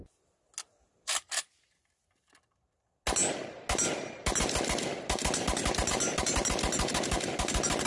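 AK-pattern rifle firing a magazine. A few short clicks come first, then two shots about three seconds in, then a rapid string of shots, about five or six a second.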